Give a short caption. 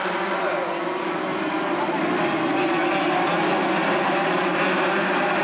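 A pack of Ford Focus midget race cars running on a dirt oval: several four-cylinder engines revving together, their pitch rising and falling as they go through the turns.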